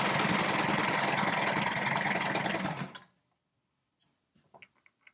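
Brother four-thread overlocker (serger) running steadily as it stitches and trims a seam in jersey fabric, then stopping abruptly about three seconds in. A few faint ticks and rustles follow.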